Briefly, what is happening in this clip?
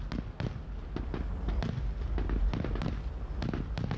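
Aerial firework shells bursting in quick succession during a fireworks display.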